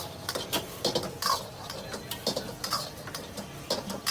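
Metal spatula clanking and scraping against a wok while stir-frying chicken, in quick irregular strokes with a short pause about two seconds in.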